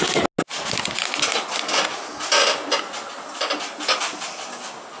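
A run of irregular clicks and taps over a low hiss, thinning out after about three seconds, with a brief cut-out about half a second in.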